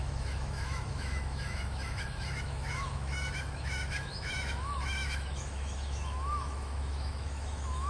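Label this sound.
junglefowl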